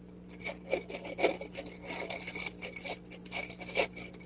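Clear plastic packaging bag crinkling and rustling as hands pull out the pieces of a diamond-painting ornament kit: a rapid, irregular crackle.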